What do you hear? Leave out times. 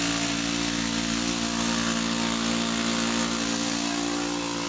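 Saito FA-62 four-stroke glow engine running steadily at half throttle with its needles freshly set.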